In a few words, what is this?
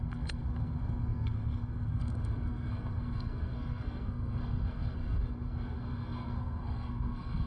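engine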